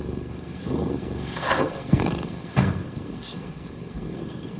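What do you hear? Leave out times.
White domestic cat purring steadily while it is petted, the purr swelling and easing with each breath.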